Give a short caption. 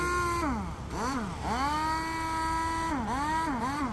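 Elephant-brand IW02 air impact wrench run free on compressed air with the trigger squeezed in bursts.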